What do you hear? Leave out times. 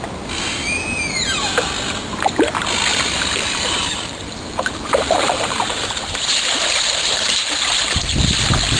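Water splashing and sloshing around boots and a kayak's hull as the boat is waded and dragged through a shallow, fast-flowing flooded stream.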